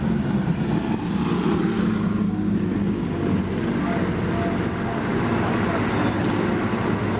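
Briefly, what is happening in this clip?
Engines of vintage racing cars from up to 1947 running loud as the cars drive past.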